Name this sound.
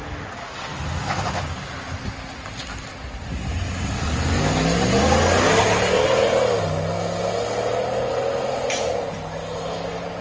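truck exhaust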